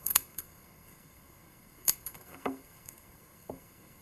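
Scissors snipping through wick to trim it: four short, sharp snips spread over the few seconds.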